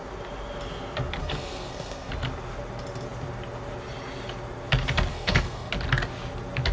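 Typing on a computer keyboard: a few light keystrokes at first, then a quicker run of keys in the second half.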